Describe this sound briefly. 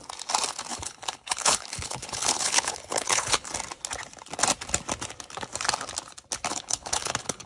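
Foil Panini Prizm trading-card pack wrappers being torn open and crumpled by hand: a long, dense run of crinkling and sharp ripping crackles.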